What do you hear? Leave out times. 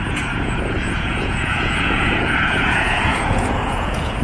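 Street traffic.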